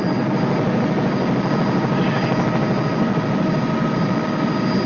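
Helicopter in flight heard from inside the cabin: a loud, steady drone of engine and rotor with a few steady high tones over it.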